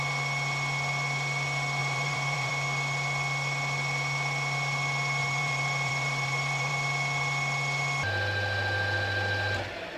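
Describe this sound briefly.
Electric sugar grinder's motor spinning up with a rising whine, running steadily at high speed.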